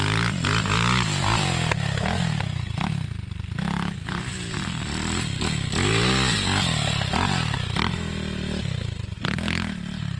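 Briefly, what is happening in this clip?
BSE TTR250 dirt bike being ridden, its engine rising and falling in pitch over and over as the throttle is opened and closed.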